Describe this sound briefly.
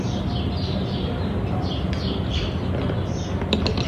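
Parrot's beak biting and clicking on a plastic bottle cap, with a few sharp taps, over frequent small bird chirps.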